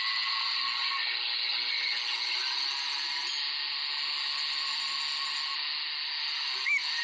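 Electric blender running steadily, heard as playback through small computer speakers, thin and without low end. A brief high squeak about six and a half seconds in.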